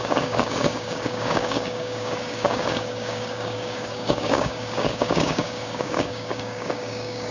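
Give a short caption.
Bissell CleanView vacuum running with a steady motor whine while its hose tube sucks up small hard debris (shell pieces, beads, buttons) from carpet. A constant crackle of rattling clicks comes from the pieces being pulled in.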